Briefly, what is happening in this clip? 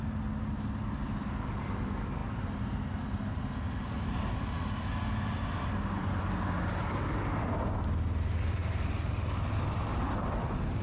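Road traffic: a steady rumble of engines, with motorcycles and three-wheeled auto-rickshaws passing several times.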